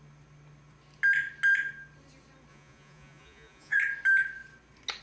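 African grey parrot giving two pairs of short, sharp beep-like calls, each call ending in a flat tone that fades, with a single sharp click near the end.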